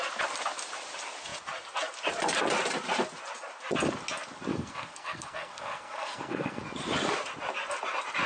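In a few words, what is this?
dog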